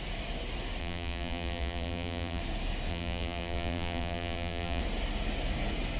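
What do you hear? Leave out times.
GB Railfreight Class 66 diesel locomotive with its EMD two-stroke V12 engine, approaching slowly at the head of a freight train, its engine rumble growing steadily louder as it nears, over a constant hiss.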